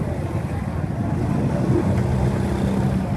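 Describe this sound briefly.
Busy street ambience: motor traffic running steadily with background voices of people talking.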